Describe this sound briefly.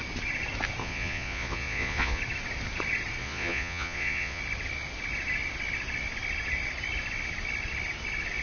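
Insects chirring steadily in a high, finely pulsing chorus, with a few faint clicks.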